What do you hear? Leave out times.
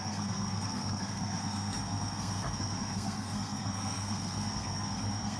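Steady background hum with a continuous high-pitched whine, unchanging throughout.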